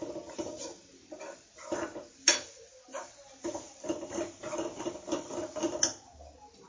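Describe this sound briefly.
A metal spoon stirring onion-tomato masala in a stainless-steel kadai, scraping and clinking against the pan with a ringing metal tone.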